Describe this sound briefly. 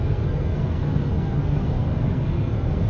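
Steady low rumble of airflow and jet engines heard inside an airliner's cockpit in flight.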